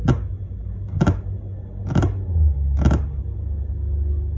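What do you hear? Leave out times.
A brief plastic rustle as a small zip bag is handled and set down.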